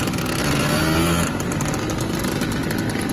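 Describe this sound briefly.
A procession of classic two-stroke scooters, Vespas and Lambrettas, riding past one after another, their small engines revving up and dying away in overlapping glides as each pulls off.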